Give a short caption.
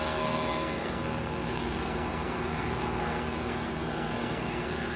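Corded electric dog-grooming clippers running with a steady buzz as they are worked through a dog's coat.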